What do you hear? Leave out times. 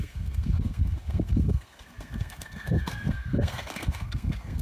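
A pony's hoofbeats on a sand arena, heard as irregular low thuds under a rumble of wind on the microphone.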